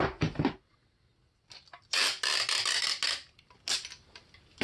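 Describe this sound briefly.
Hands handling an electric heat gun on a workbench: short bursts of rubbing and scraping with a few sharp knocks.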